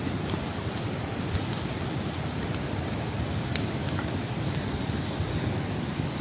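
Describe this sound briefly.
Insects chirring in a steady, high, continuous trill.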